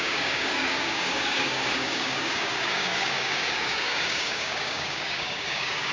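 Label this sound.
rain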